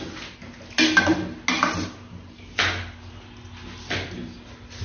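Metal ladle clinking and scraping against a stainless-steel pot of soup as it is stirred, with four sharp clinks spread through it.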